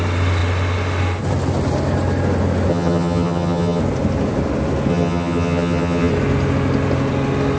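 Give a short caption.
CLAAS combine harvester running under load as it cuts and threshes oats: a loud, steady engine drone with the hum of the threshing machinery.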